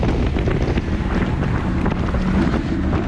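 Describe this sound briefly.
Turbocharged Mazda MX-5 1.8 four-cylinder (BorgWarner EFR6258 turbo) pulling hard under full throttle.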